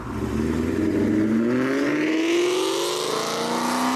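Whipple-supercharged 4.6-litre V8 of a 2003–04 Mustang SVT Cobra accelerating away without being pushed hard. The engine note rises steadily for the first few seconds, then levels off.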